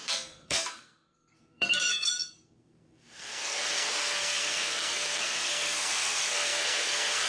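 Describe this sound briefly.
Angle grinder with a cutoff wheel cutting a slot through a steel bumper. The motor's pitch dips and recovers as the wheel bites into the metal.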